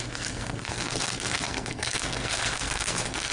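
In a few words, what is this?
wrapping material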